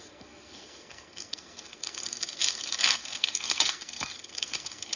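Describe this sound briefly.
Trading cards being handled.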